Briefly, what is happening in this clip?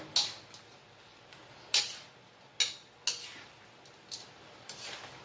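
Metal spatula clanking and scraping against a metal wok while fried tofu is stirred into vegetables: a string of sharp clanks.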